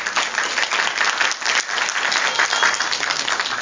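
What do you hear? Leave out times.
Audience applauding.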